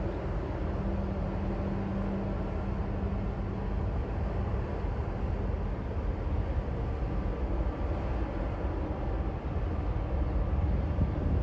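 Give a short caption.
Heavy-lift cargo ship under way close by, its engine giving a steady low rumble.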